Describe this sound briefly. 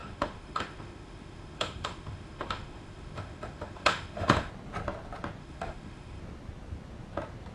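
Small irregular clicks and taps of a 2 mm hex screwdriver turning the small retaining screws out of a DJI Phantom's plastic body shell, coming singly and in small clusters.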